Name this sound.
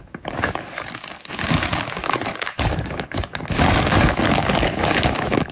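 plastic bag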